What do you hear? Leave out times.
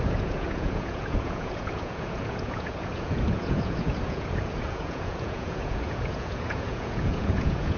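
Steady rain falling, mixed with running water.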